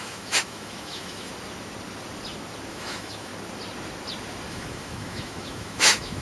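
Shiba Inu sniffing with its nose in dry grass: two short, sharp sniffs or rustles, one about half a second in and a louder one near the end, with a few faint ticks of stirred stalks over a steady outdoor hiss.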